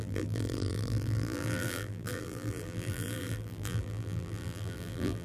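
Car engine and road noise heard from inside the cabin while driving, with a couple of sharp knocks.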